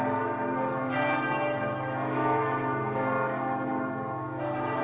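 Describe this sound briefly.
Church bells pealing: several bells ring together.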